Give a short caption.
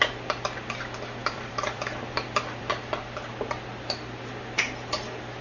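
A metal fork and spoon clattering and clinking against a ceramic bowl while a thick mayonnaise dressing is stirred.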